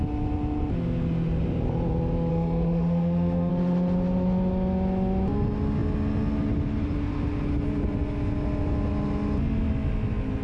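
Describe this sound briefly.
Kawasaki Z750 inline-four engine under way, heard from the rider's seat with wind rush. Its note holds fairly steady and steps up and down several times with throttle and gear changes.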